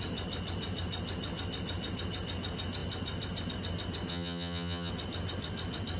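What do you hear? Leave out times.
Washing machine drain pump running with a steady low hum, with a faint high whine that creeps up in pitch. It is pumping out slowly, which the owner puts down to debris the wash has dislodged, probably caught in the pump filter.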